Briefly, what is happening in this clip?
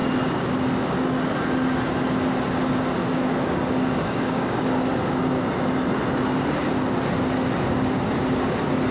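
Light-rail train running through an underground subway station: a steady, loud rumble with a pulsing low hum.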